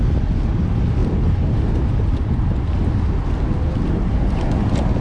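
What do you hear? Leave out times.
Wind buffeting the microphone of a camera on a moving road bicycle: a steady low rumble.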